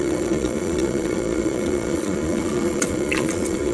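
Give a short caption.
Electric pottery wheel running steadily with a constant hum, while wet clay squishes faintly under the fingers as a mug is thrown.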